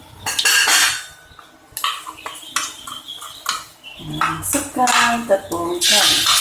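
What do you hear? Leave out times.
A metal spatula knocking and scraping against a metal wok, each strike ringing briefly, as cinnamon sticks and star anise are pushed around in the oil.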